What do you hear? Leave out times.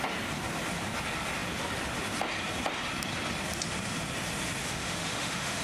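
Trains passing at close range: a Class 313 electric unit arriving and the A1 Pacific steam locomotive 60163 Tornado with its coaches running past.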